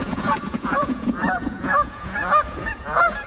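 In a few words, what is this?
goose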